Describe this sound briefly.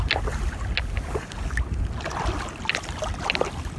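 Wind rumbling on the microphone over shallow water lapping, with half a dozen scattered sharp clicks.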